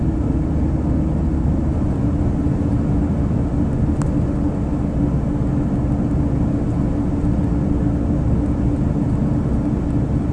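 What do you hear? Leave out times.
Steady low road and engine rumble inside a moving vehicle's cabin.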